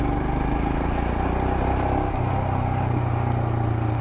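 Royal Enfield Himalayan Scram 411's single-cylinder engine running steadily at low revs while the bike is ridden over rough off-road ground.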